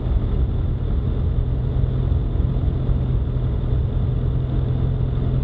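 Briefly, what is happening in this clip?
Vehicle driving at steady road speed on a paved highway: a continuous low rumble of road and wind noise.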